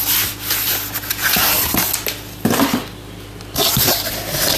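Cardboard shipping-box flaps being pulled open and handled, with scattered rustling and small clicks of the cardboard. A sharp knock about four seconds in is the loudest sound.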